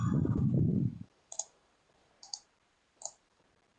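A muffled low rumble, like a microphone being handled, over the first second, then three short, sharp computer-mouse clicks spaced a little under a second apart as someone tries to share a screen in a video call.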